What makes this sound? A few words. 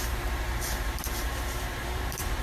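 clicking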